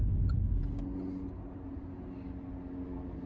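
Car cabin road noise and engine rumble while driving in freeway traffic, with the turn signal ticking about three times a second. About a second in, the rumble drops away to a quieter, steady low hum.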